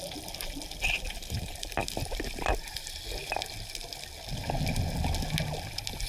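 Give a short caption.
Underwater sound picked up by a diver's camera: a low rumble with gurgling water and bubbles, broken by scattered sharp clicks and knocks.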